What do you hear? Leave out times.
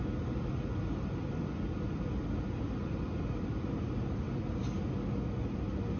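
Airbus A320 cabin noise heard from a window seat by the wing: a loud, steady rumble of engines and rushing air during the descent.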